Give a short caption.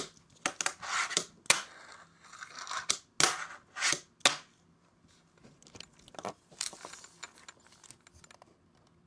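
A fingerboard with YTrucks metal trucks clacking on a tabletop: quick, sharp clicks and taps as the board is popped, flipped and landed.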